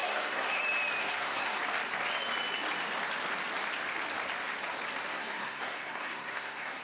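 Theatre audience applauding, the clapping slowly fading away.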